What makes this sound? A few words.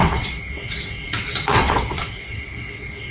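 paddle boat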